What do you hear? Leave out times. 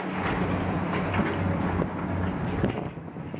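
Steady low rumble of heavy road traffic, with the hum of a truck's diesel engine and wind on the microphone.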